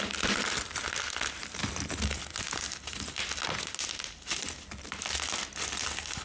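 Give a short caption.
Powdery gym chalk crumbling and crunching as bare hands squeeze and crush broken chunks of reformed chalk block in a heap of chalk dust: an irregular run of soft crackles and crunches.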